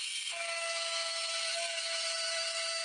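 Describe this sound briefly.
Mini milling machine's spindle running as a carbide end mill cuts 4140 steel under flood coolant.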